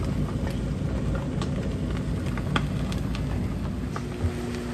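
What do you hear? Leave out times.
Fish fillets frying in a nonstick pan over medium heat: a steady soft sizzle and bubbling, with scattered small pops and ticks from the spitting oil.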